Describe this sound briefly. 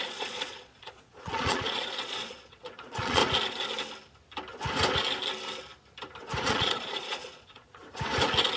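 Log splitter's small gas engine being pull-started.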